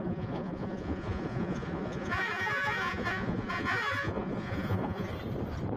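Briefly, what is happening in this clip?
Steady road and engine rumble heard from inside a moving vehicle.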